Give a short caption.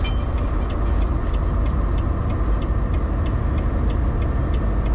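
Semi truck's diesel engine running steadily with tyre and road noise, heard from inside the cab while driving along a highway.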